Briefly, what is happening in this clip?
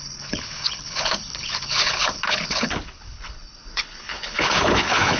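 Hollow bamboo poles knocking and clattering against each other and on stones as they are handled and lashed into a bundle.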